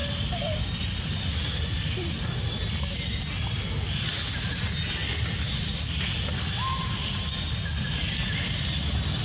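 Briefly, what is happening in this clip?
Insects in the roadside forest droning steadily in one high continuous note, over a low even rumble.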